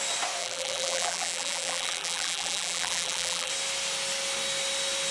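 Redmond RV-UR356 cordless stick vacuum running steadily with its turbo brush on a tiled floor: an even rush of air with a steady whine.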